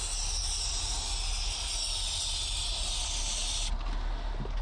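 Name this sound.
spray paint can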